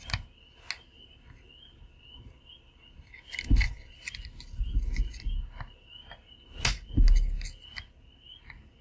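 Hard plastic toy parts handled and pressed together as a plastic missile is worked onto the side tab of a toy flight pod: scattered light clicks and rattles, with one sharp click about six and a half seconds in.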